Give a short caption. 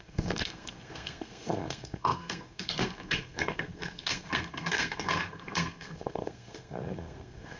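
Handling noise: scattered sharp clicks and knocks as the camera is moved about over a wooden toy railway layout.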